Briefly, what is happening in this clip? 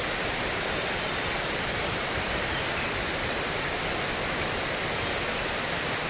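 Insects trilling in a steady high-pitched chorus with a fine pulsing texture, over a faint even hiss.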